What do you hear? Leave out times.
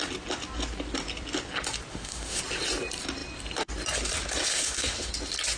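Close-up eating sounds: chewing skewered food, with irregular clicks and taps from bamboo skewers against the foil-lined tray.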